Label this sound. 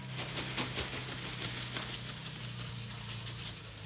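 plastic bag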